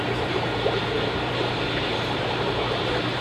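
Steady hiss of running and bubbling water with a constant low hum: the background of a fish room full of running aquarium sponge filters and air pumps.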